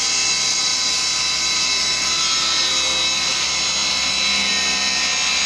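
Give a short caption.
Table saw running steadily while a curved length of tulipwood (yellow poplar) is fed along the rip fence through the blade.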